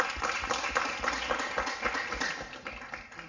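A small audience clapping; the claps thin out and fade near the end.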